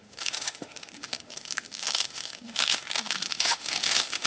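Foil wrapper of a 2012 Topps Series 2 baseball card pack being torn open and crinkled by hand. It is a dense crackling that gets louder after about two seconds.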